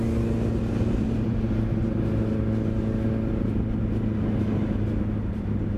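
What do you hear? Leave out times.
Motorcycle engine running at a steady cruising speed, with wind rushing over the microphone.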